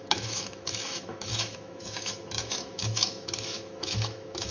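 Kitchen knife blade scraping and pressing garlic with coarse sea salt against a wooden chopping board, in short rasping strokes about three a second, as the salt grinds the garlic into a paste.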